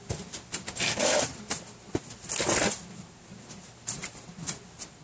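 A charred cotton T-shirt (char cloth) rustling as hands unfold and smooth it out, in short irregular bursts.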